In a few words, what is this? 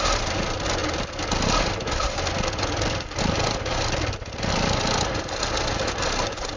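quilting machine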